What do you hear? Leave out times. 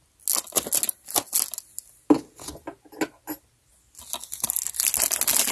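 Packaging on a DVD case being handled and torn.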